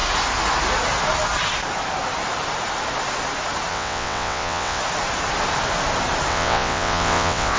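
Hurricane wind and heavy rain, a steady rushing noise. About one and a half seconds in, the tone changes suddenly and the sound drops slightly in level.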